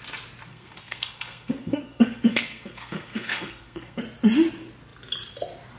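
A person tasting a fizzy drink from a can: quick wet mouth clicks and lip smacks, with a few short low hums about one and a half to four and a half seconds in.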